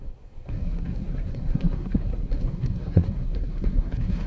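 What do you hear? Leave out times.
Crochet hook and macrame yarn handled close to the microphone while slip stitches are worked: light irregular clicks and rubbing.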